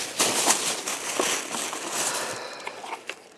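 Thin plastic shopping bag rustling and crinkling as items are pulled from it, dying away about two and a half seconds in, with a few light clicks of handling after.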